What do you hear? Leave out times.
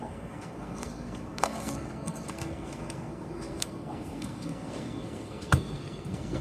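Handling noise from a Lenovo S10 netbook: a handful of scattered plastic clicks and knocks as hands press on its keyboard and turn the laptop over.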